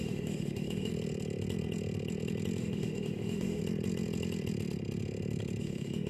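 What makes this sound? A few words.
chainsaw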